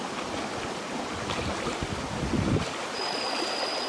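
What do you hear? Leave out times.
Shallow rocky stream flowing over stones.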